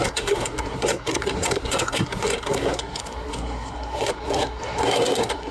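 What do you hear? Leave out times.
Singer electric sewing machine stitching through folded webbing holding a D-ring, with a steady low motor hum and irregular needle clicks.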